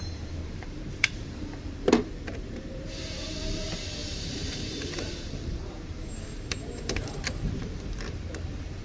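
Hands fitting a wire onto a car battery's negative terminal: a few sharp clicks and knocks of metal and plastic, the loudest about two seconds in, with a stretch of rustling in the middle.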